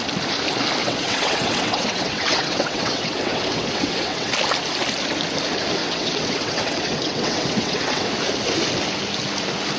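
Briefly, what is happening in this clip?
Sea water lapping and splashing close by, a steady wash broken by a few sharp slaps.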